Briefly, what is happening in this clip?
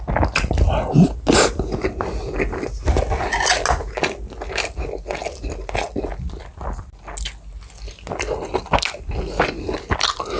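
Close-miked chewing of chicken-mayo rice and green onion kimchi.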